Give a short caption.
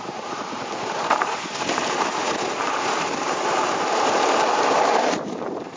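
Longboard wheels rolling fast on asphalt.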